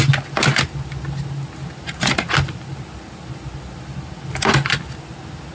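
Clear plastic sleeve pages of a ring binder crackling as they are turned, in three short bursts of crinkly clicks about two seconds apart.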